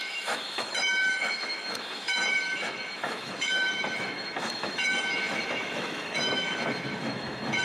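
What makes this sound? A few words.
locomotive bell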